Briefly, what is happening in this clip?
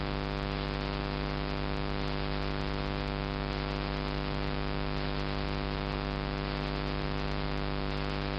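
Steady electrical hum with a layer of hiss, unchanging throughout, with no splashes or knocks standing out.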